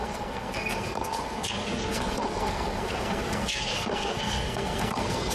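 Tennis rally on a hard court: the ball struck by racquets about five times, one to one and a half seconds apart, with short high squeaks of shoes on the court over a steady crowd murmur.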